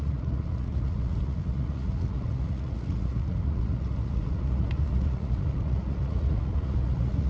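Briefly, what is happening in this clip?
Car driving on a rain-wet road, heard from inside the cabin: a steady low rumble of engine and tyres.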